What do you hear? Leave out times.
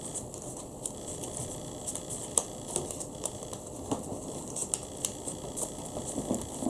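Creased origami paper crinkling and rustling as fingers unfold a folded model, with many small sharp crackles.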